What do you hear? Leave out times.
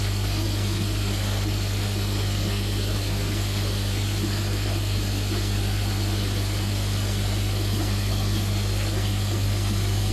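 Steady low hum of an aquarium air pump, with the constant watery bubbling of air-driven sponge filters in the tank.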